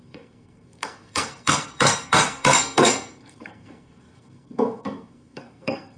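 Yellow-faced mallet striking a chisel to chop a mortise in wood: about seven sharp blows, roughly three a second. A few lighter knocks follow about two seconds later.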